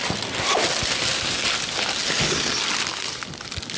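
Plastic wrapping rustling and crinkling, with many small scattered clicks, as a speaker in its plastic bag is lifted out of a cardboard box.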